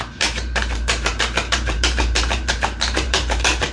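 A rapid, even series of light clicks or taps, about eight a second, starting about half a second in.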